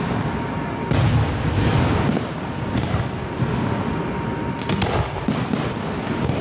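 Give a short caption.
Aerial firework shells bursting: about a dozen sharp booms at uneven intervals over steady crackling.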